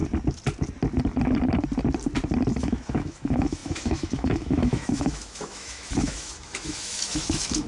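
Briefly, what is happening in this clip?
Handling noise from a handheld phone microphone carried on foot: constant irregular rustling and knocking with footsteps.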